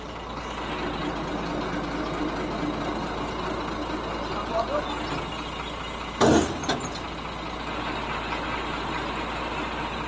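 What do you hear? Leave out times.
Crane truck's engine running steadily.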